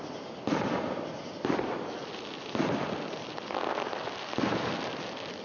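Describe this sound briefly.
Aerial firework shells bursting in a steady string of sharp booms, each trailing off in a fading echo.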